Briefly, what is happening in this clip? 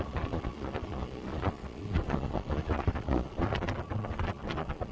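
Motorboat running at speed while towing, its engine rumble mixed with rushing water from the wake. Wind buffets the microphone in irregular crackling thumps throughout.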